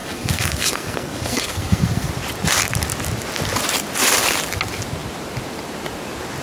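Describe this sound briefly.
Footsteps crunching through dry, burnt leaf litter and twigs, in a few irregular bursts of crackling with soft thuds underneath.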